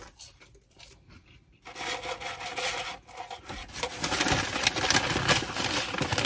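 Rustling and scraping noise close to the microphone from handling and eating a fast-food burger, starting about one and a half seconds in and growing louder.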